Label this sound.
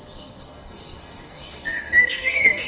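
songbird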